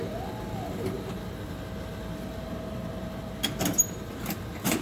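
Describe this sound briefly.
Royal Vision bottle-drop vending machine running with a steady hum and a faint steady tone.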